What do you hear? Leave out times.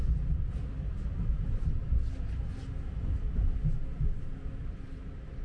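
Tram running along the street, heard from inside the car: a steady low rumble of wheels on rails and running gear, with a faint steady hum.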